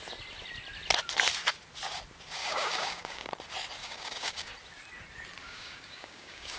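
Akita puppy close to the microphone, mouthing and chewing on something held in its mouth, with a cluster of sharp crunching clicks about a second in and another near three and a half seconds in.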